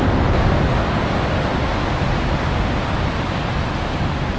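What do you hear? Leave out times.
Surf washing over a rocky shore with wind buffeting the microphone: a steady rushing noise over a low rumble.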